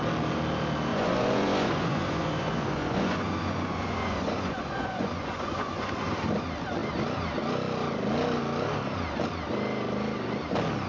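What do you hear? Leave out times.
Mondial motorcycle engine pulling through the gears on the road, its revs rising and dropping several times as it accelerates and shifts, over steady wind and road noise.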